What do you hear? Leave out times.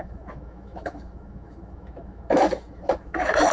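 Plastic printer housing being handled and lifted open: a few light clicks.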